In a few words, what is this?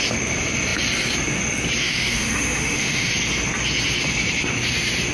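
insects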